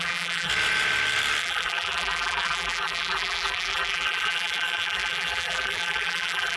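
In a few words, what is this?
hair clippers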